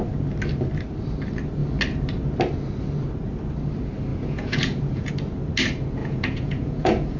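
Small screws being set by hand into the holes of an encoder wheel and soft plastic drive gear: scattered light clicks and taps, the loudest about six seconds in.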